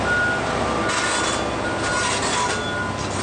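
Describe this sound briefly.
Komatsu PC1250 excavator's steel crawler tracks clanking and squealing as the machine travels, over the steady low hum of its diesel engine.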